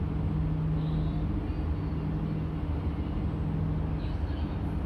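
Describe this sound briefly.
Stationary SMRT C151C metro train dwelling at a platform with its doors open, its onboard equipment giving a steady low hum.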